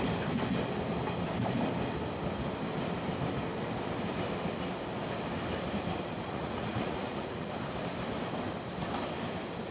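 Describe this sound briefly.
Local electric multiple-unit train running past and pulling away.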